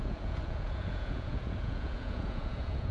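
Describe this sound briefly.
Honda NC700X's 670 cc parallel-twin engine running at a steady cruise of about 60 km/h, heard through heavy wind rush on the onboard camera's microphone.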